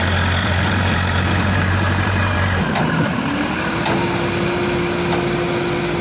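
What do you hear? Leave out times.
Eicher 650 tractor's diesel engine working hard under load, pulling a loaded trolley through soft dirt.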